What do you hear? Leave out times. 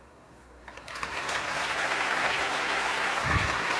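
Snooker arena audience applauding a potted black.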